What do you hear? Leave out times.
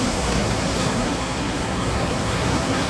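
Ocean surf on a rocky shore.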